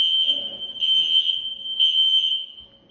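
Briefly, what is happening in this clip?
Hotel fire alarm sounding: a loud, high-pitched tone beeping in repeating groups of three with a short pause between groups, the temporal-three evacuation signal.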